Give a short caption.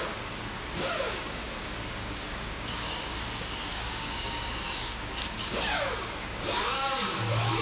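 Cordless drill run in many short bursts, its motor whine rising and falling in pitch with each trigger pull, while drilling new holes.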